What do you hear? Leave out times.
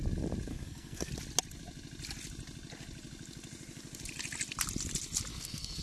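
Wet handling of live stinging catfish being shaken from a plastic bottle trap into a plastic mesh basket: water trickling and dripping, and wet fish slithering and flapping.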